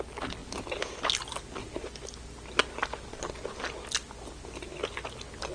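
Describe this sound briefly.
Close-miked chewing of crispy fried chicken breading, with many sharp, irregular crunches.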